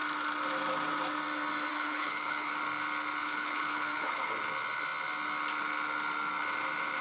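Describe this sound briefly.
Bench drill press running with its bit boring into a wooden table leg.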